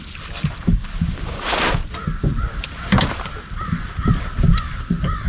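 A crow cawing several times in a quick run, faint behind knocks from handling in the boat, with one sharp click about two and a half seconds in.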